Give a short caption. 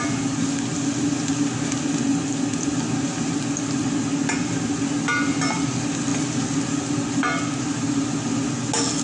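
Chopped garlic sizzling in olive oil in a stainless steel pot as it is sautéed, stirred with a spatula, with a few short clicks of the utensil against the pot.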